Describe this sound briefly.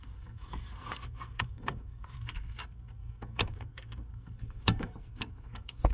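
Ratchet and socket on an extension working a bolt at the column gear shift linkage, giving many irregular metallic clicks and ticks.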